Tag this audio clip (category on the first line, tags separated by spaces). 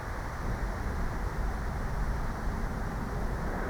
Soundscapes > Nature
alice-holt-forest phenological-recording raspberry-pi meadow natural-soundscape soundscape nature field-recording